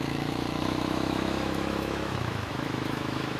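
A motor vehicle's engine running close by, starting abruptly and dropping in pitch a little over halfway through.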